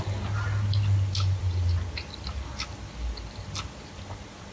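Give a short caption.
A person eating instant fried noodles close to the microphone: slurping strands in and chewing, with scattered small wet mouth clicks.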